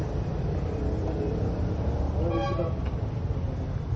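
Steady low street rumble with a short vehicle horn toot about two and a half seconds in, and two sharp clicks right at the start.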